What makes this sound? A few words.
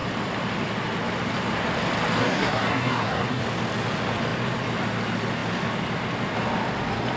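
siren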